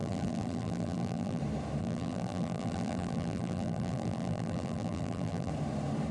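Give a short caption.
Avro Shackleton MR3's Rolls-Royce Griffon V12 piston engines running steadily on a ground run, with a deep, even drone from the engines and contra-rotating propellers.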